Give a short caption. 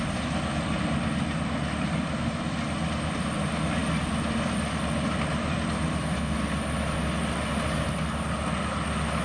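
Maxxi Bimo combine harvester running steadily while cutting and threshing rice: a loud, even engine drone with a thin, steady high whine above it.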